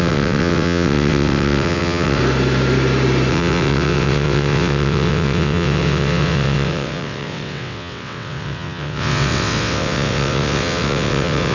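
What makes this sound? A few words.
diesel engine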